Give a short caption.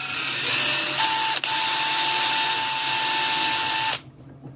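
Cordless DeWalt XR drill with a twist bit boring a pilot hole for a knob screw through a cabinet front. The motor starts slowly and steps up in speed, runs steadily with a momentary dip.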